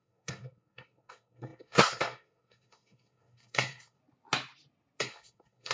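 Short knocks and clacks from hard plastic card holders and boxes being handled and set down on a counter, about eight in all, the loudest and sharpest about one and a half seconds in.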